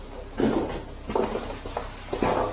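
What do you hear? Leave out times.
Wet concrete being raked and spread by hand across a floor: several scraping, sloshing strokes over a steady low hum.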